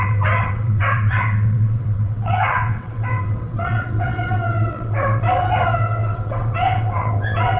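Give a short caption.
A pack of rabbit hounds baying on a rabbit's trail in the chase, a steady run of short overlapping howling barks, over a steady low hum.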